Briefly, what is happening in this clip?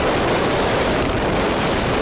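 Onboard sound of a Formula Monza 875 single-seater's engine running hard at speed, mixed with heavy wind buffeting on the microphone.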